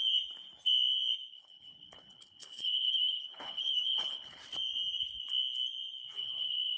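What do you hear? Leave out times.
Wheelock fire alarm horns sounding a loud, steady high-pitched tone, with the system in alarm for a fire alarm inspection. Footsteps and handling knocks sound through it.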